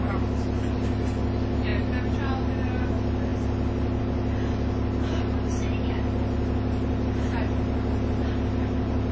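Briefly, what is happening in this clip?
Dennis Trident 2 double-decker bus's diesel engine idling steadily, heard from inside the saloon, with light rattles and clicks from the bodywork.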